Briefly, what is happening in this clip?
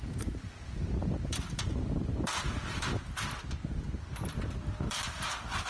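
Knocks and clanks of an aluminium automatic gearbox case being handled and shifted on a steel bench tray, over a low rumble.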